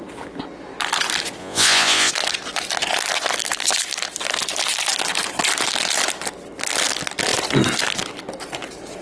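Foil wrapper of a trading-card pack crinkling and tearing in the hands as it is opened, a dense run of crackles starting about a second in and dying away near the end.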